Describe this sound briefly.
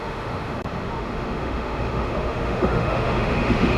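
Taiwan Railway EMU3000-series electric train passing through the station, its wheels running loudly over the rails with a steady high whine.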